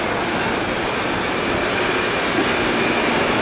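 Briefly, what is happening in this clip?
CAF-built CPTM Série 7000 electric multiple unit at a station platform, its equipment running with a steady hum.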